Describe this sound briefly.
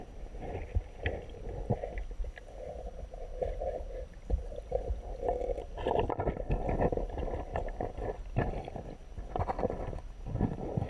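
Water heard through a camera held underwater in a river: irregular muffled gurgling and rushing.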